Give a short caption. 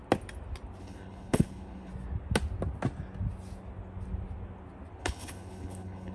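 Axe blows into firewood.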